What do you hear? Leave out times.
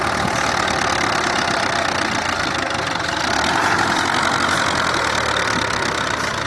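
Belarus tractor's diesel engine running under heavy load as it pulls a loaded trailer through soft, deep sand.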